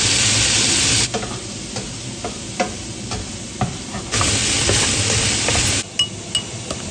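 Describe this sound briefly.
Chopped vegetables sizzling in a large stainless-steel pot in several spells.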